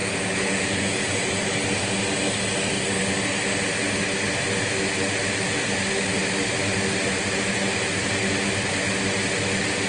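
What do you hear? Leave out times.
Hot air rework station blowing steadily: an even rush of air with a fan hum underneath.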